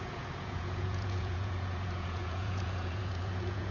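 A steady low motor hum.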